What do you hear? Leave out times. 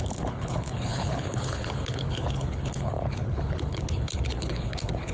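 Domestic cat chewing dry kibble.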